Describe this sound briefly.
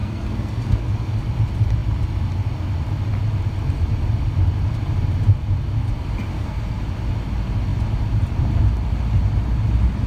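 Steady low rumble of a moving vehicle heard from inside its cabin: engine and tyres on the road.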